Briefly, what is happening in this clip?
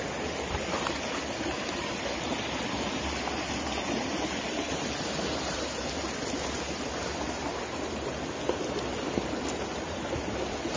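Shallow stream water running and trickling over rocks, a steady rushing sound with a few brief clicks.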